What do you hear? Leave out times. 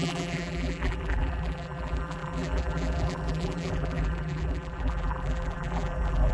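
Tractor engines running as tractors drive past one after another: a steady low engine drone that swells and fades with each pass. The audio plays slightly faster than real time.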